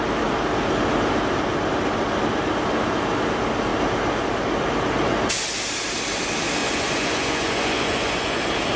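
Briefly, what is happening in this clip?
Diesel multiple unit's underfloor engines running steadily as the train rolls slowly past over the station pointwork.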